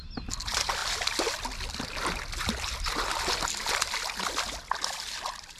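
A hooked pike thrashing at the surface beside the boat: a continuous mess of splashing and slapping water that starts about half a second in and eases a little near the end.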